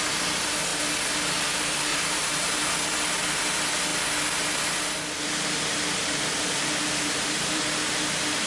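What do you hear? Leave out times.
Fire hose nozzle spraying a jet of water with a loud, steady hiss over a steady machine hum.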